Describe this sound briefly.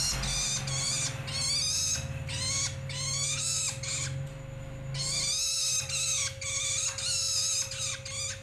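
Juvenile long-tailed shrike (Lanius schach) calling: quick wavering notes repeated in rapid runs with short breaks between them. A faint steady tone runs underneath.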